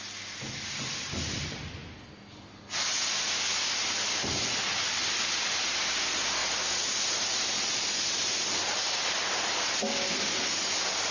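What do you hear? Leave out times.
Solid wood beams knocked and set down on a stacked mock-up.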